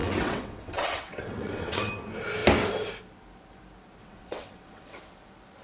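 Knocks and clatter of a kitchen refrigerator being opened and things in it handled, with the sharpest knock about two and a half seconds in. After that it goes quiet apart from one faint click.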